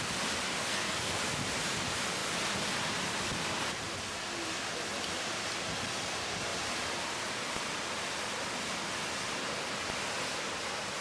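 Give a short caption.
Hurricane wind and heavy rain, a loud steady rushing noise with no distinct events.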